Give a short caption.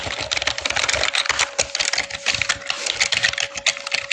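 Continuous fast typing on a Razer computer keyboard: a dense, unbroken run of key clicks and clacks, with a faint steady tone underneath.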